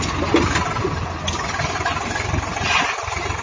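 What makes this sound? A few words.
tractor engine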